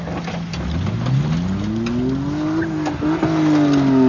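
Demolition-derby car engines running hard: one engine revs up steeply about a second in, holds high, then slowly eases off, over another engine running steadily. A few short knocks of car bodies come near the middle.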